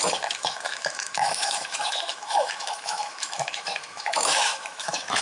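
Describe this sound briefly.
A dog eating and licking a bowl clean: irregular wet licking and chewing, with its muzzle knocking the bowl in clinks.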